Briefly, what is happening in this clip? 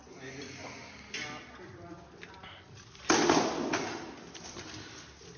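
Armoured sword sparring.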